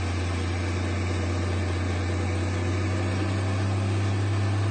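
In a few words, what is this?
tractor engine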